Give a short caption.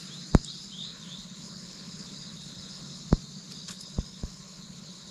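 Steady insect chirring with a few sharp clicks of wooden poles knocking while they are handled.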